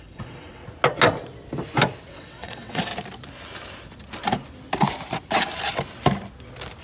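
Hands handling a small metal auto part and opening a cardboard parts box. Two sharp clicks about half a second in are the loudest sounds, followed by a run of short scrapes and rustles as the box flaps are pulled open.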